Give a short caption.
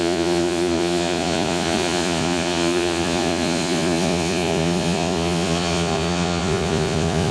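Boeing 767's twin GE CF6 turbofan engines running at taxi power: a steady jet whine over a broad rushing noise. The whine sinks slowly.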